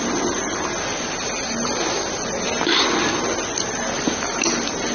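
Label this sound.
frying oil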